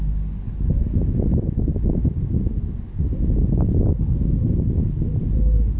Soundscapes > Urban
20250514 1313 cars 2 phone microphone
atmophere, field, recording